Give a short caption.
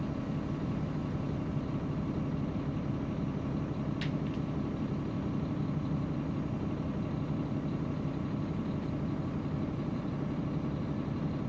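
Caterpillar C13 diesel engine of a NABI 416.15 transit bus, heard from on board.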